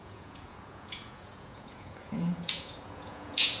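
Plastic halves of a transforming robot toy being handled and snapped together: a faint click about a second in, a sharper click near three seconds, and a louder short scraping snap shortly before the end.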